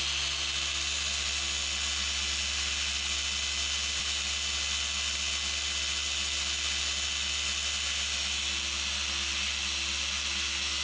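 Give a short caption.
Rupes BigFoot LHR15 random orbital polisher running at a steady speed while polishing a car panel.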